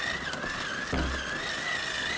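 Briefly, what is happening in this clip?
Traxxas Summit RC truck's electric motor and drivetrain whining up and down with the throttle, recorded on the truck itself. Knocks and clatter come from the tyres and chassis hitting rocks.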